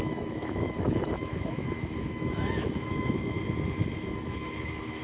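Electric RC speedboats running on the water, a steady high motor whine over a low, uneven rumble.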